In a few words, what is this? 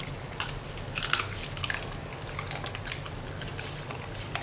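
dog chewing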